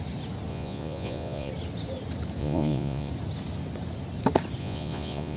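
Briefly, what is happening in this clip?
Outdoor ambience.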